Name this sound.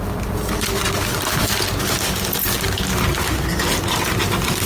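plastic packaging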